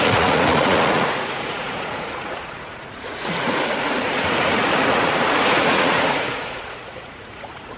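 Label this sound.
waves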